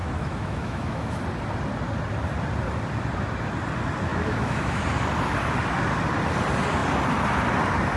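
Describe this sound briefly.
Road traffic passing by.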